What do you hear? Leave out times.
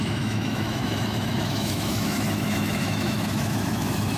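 The 88 HP engine of a Gatra GCH-858 combine harvester running steadily, a continuous low, even hum.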